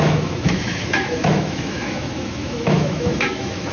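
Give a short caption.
Long metal spatula scraping and clacking against a large wok as shredded cabbage and carrots are stir-fried, over a steady sizzle.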